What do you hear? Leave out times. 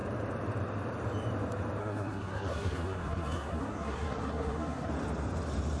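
71-623.02 (KTM-23) low-floor tram running past on its rails: a steady low rumble of wheels and running gear, with faint short high whining tones coming and going.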